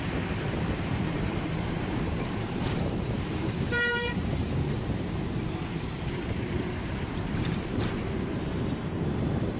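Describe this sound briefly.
City bus in motion.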